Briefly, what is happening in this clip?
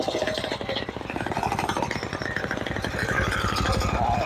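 Petrol-engined concrete vibrator running, its small engine driving the poker through the flexible shaft with a rapid, jackhammer-like buzzing rattle.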